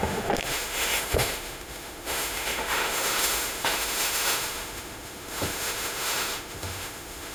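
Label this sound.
hacksaw blade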